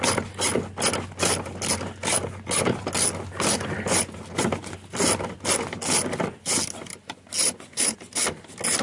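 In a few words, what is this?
ratchet wrench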